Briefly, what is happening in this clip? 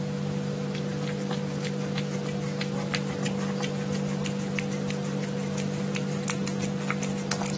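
A cat chewing and licking a strawberry held out to it.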